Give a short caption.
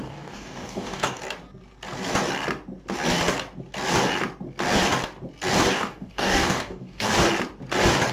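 Single-bed domestic knitting machine carriage pushed back and forth across the needle bed, knitting rows of waste yarn.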